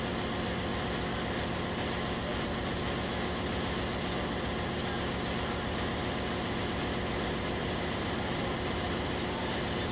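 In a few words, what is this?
engine room machinery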